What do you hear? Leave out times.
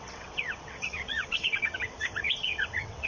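Olive-winged bulbuls singing.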